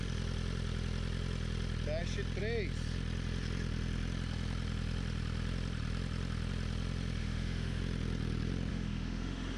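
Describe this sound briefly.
2020 BMW S1000RR inline-four idling through a titanium full-race exhaust with its dB Killer insert fitted.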